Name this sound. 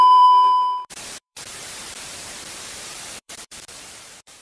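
TV static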